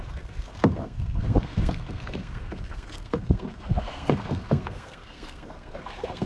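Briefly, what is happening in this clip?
Kayak paddle strokes dipping and splashing in lake water, with short irregular splashes and drips.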